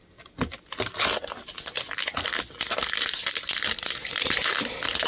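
A trading card pack's wrapper being torn open and crinkled by hand, a dense run of rapid crackles starting about half a second in.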